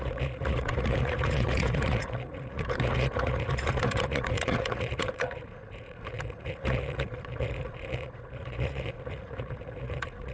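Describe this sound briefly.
Mountain bike ridden fast down a dirt and gravel forest trail, heard from a camera riding along: wind rumbling on the microphone, tyres crunching over the ground, and the bike and mount rattling and knocking over rough spots.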